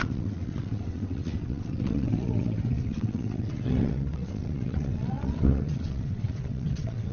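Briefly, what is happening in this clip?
Outdoor background sound.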